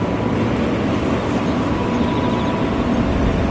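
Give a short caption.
Kittens meowing.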